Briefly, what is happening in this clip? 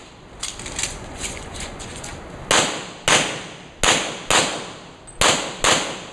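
Handgun shots during a practical pistol shooting stage.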